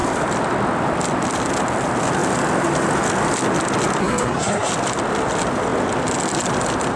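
Steady road and traffic noise heard from a moving bicycle under an interstate overpass, with scattered faint clicks.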